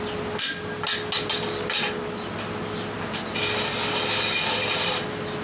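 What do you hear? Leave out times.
A broom tugged about by a puppy: a few sharp knocks as it clatters on concrete.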